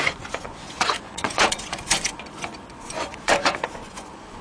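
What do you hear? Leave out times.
Antique sheet-tin magic lantern projector being handled: its metal parts clink, clack and rattle in irregular sharp clicks and knocks, several in quick succession at times, with short pauses between.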